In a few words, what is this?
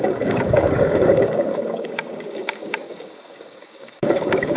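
bubbles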